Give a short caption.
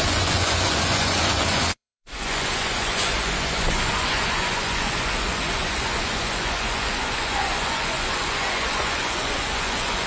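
Floodwater rushing in a torrent down a street, a steady even rush.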